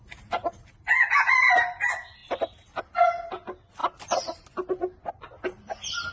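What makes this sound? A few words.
rooster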